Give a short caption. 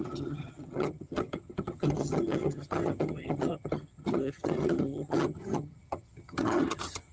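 Hard plastic glove box parts in a Toyota Tundra clicking, knocking and rubbing as they are pulled and handled, with many sharp clicks.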